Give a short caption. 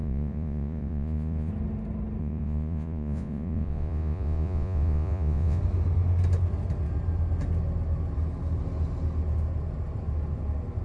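Scania bus heard from inside the passenger saloon: engine and drivetrain running steadily as the bus drives.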